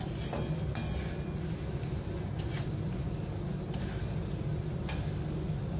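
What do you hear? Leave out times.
Metal spatula stirring and scraping through onion-tomato masala frying in a kadai, over a steady sizzle, with a few sharp taps of the spatula against the pan.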